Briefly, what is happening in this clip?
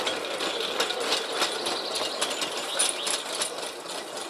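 Small steel-wheeled rail trolley rolling along narrow-gauge track, its wheels rattling and clicking on the steel rails, fading steadily as it rolls away.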